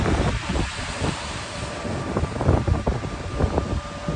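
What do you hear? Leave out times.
Wind buffeting the microphone over the rumble of a golf cart riding along, with a faint steady whine and scattered knocks.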